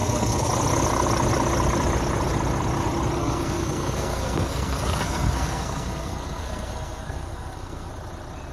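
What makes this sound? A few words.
truck engine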